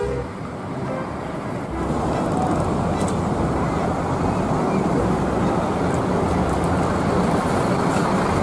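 Large intercity tour coaches driving past close by, their diesel engines running with tyre and road noise; the rumble grows louder about one and a half seconds in as a coach pulls past. A short tone sounds right at the start.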